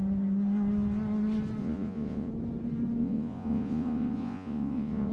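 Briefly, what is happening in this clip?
Race car engines running at high revs around a circuit. The note holds steady between several sudden drops and downward bends in pitch.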